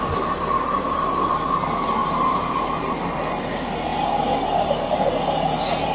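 Steady low background rumble with a faint humming tone that drops slightly in pitch about halfway through.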